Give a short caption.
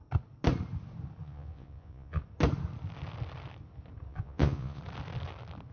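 Starmine display of aerial firework shells bursting in quick succession.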